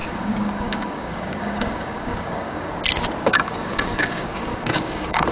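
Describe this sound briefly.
Willcox & Gibbs sewing machine being handled: a handful of sharp clicks and taps at irregular intervals.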